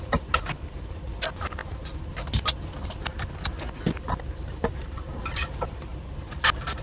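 Steel electric guitar strings being fed through the tailpiece and pulled through by hand: irregular small metallic clicks, ticks and scrapes, the sharpest one right at the start.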